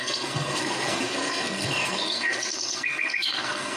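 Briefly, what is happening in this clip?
Recorded forest soundscape: many birds chirping and calling in short rising whistles and quick runs of repeated notes, over a steady background hiss.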